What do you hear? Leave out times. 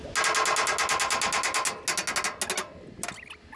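Tools working on the steel locking hardware of a shipping container door. First come rapid runs of metallic strikes and rattling.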